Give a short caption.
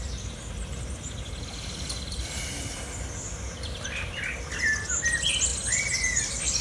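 Small birds chirping faintly over a quiet outdoor hush.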